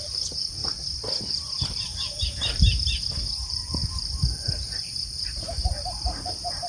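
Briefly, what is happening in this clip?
Steady high-pitched buzzing of insects.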